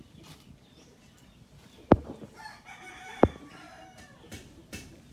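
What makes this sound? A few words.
rooster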